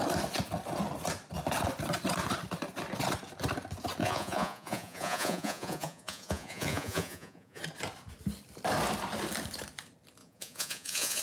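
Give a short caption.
Packaging of a trading-card mega box being torn and crinkled open by hand: irregular tearing, crackling and rustling of wrap and cardboard as the box is opened and the packs are pulled out.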